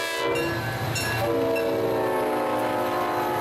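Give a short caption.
Diesel freight locomotive's air horn sounding the grade-crossing signal as the train approaches: two long blasts, a short one and a final long one, each louder than the last.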